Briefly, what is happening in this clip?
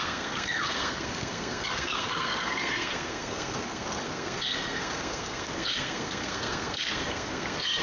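Parrots calling from a tree.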